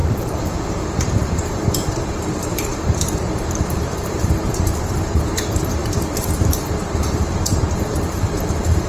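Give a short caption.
Wood fire burning on a fireplace grate.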